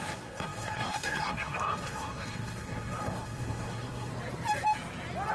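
Spectators chattering and calling out, many voices overlapping, with two short horn toots close together about four and a half seconds in.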